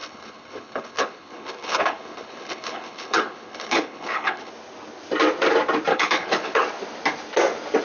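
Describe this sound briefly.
Scattered light taps, knocks and clatter of vegetables and clear plastic food containers being handled on a kitchen counter.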